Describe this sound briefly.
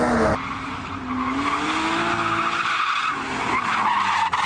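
Cars drifting on tarmac: engines revving up and down while the tyres squeal in a wavering high tone, in several clips joined by abrupt cuts. The drifting cars include BMW 3 Series (E36) saloons and a Compact.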